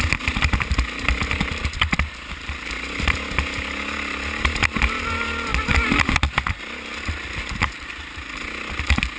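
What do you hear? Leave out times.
Dirt bike engine running at low revs as it descends a rocky trail, its pitch rising and falling now and then, with wind buffeting a helmet-mounted microphone and frequent knocks and rattles as the bike jolts over rocks.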